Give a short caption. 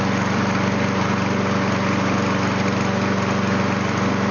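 A walk-behind lawnmower's small engine runs steadily at an even speed.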